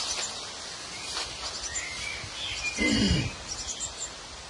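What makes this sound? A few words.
birds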